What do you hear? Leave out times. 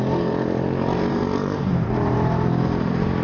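Motor vehicle engine running close by on a city street, a loud steady hum over general traffic noise.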